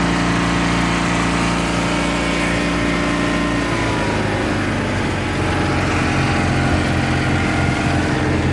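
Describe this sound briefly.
Cast-iron Kohler K-series garden tractor engine running steadily.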